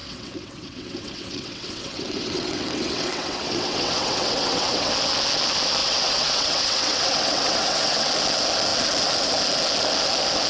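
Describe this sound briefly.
Onboard sound of a motorcycle being ridden hard on a race track: the engine's drone mixed with heavy wind rush over the bike-mounted microphone.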